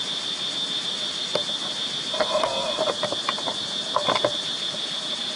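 Insects, crickets or the like, keep up a steady high-pitched drone. Between about one and a half and four and a half seconds in, a scatter of short clicks and brief squeaky chirps sounds close by.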